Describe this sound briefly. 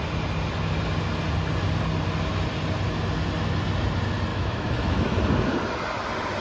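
John Deere X9 combine harvesters running while harvesting.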